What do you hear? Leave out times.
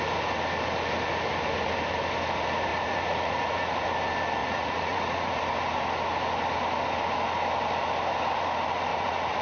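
Cabin sound of a KiHa 40 diesel railcar under way: its N-DMF13HZI diesel engine and the wheel and rail noise make one steady drone.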